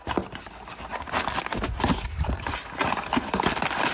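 Hands handling and opening a small cardboard blind box, with cardboard knocks and scraping. A sharp knock comes about half a second in, then rustling and tapping as the end flap is worked open.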